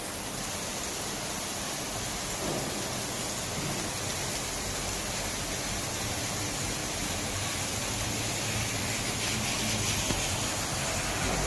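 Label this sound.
rain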